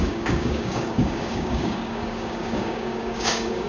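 Light clicks and taps of a young German shepherd's claws and paws on a hardwood floor as it moves around the man and sits, several in the first second or so and one more near the end, over a faint steady hum.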